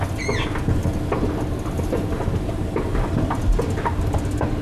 Perugia, Italia - Escalators outside rocca paolina
25 May 2014, ~18:00